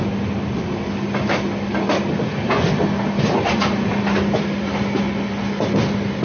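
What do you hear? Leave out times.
Passenger coach's wheels running over the track as an express train pulls out of a station, with irregular clicks and clatters over rail joints and points above a steady running hum.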